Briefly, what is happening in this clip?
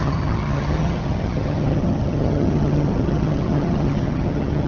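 Steady city street ambience: a continuous rumbling noise with a heavy low rumble and no distinct events.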